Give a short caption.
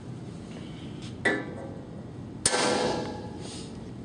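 A ball-peen hammer strikes a center punch held in a punch holder against a thin sheet-metal panel. There are four sharp metallic clanks, the first one weaker.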